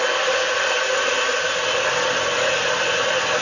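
Precision Matthews PM25MV CNC mill end-milling aluminum at 2500 RPM under a coolant spray: a steady hiss with a few faint steady tones, unchanging throughout.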